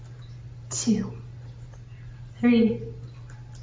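A woman speaking softly, two short words about a second in and near three seconds, over a steady low hum.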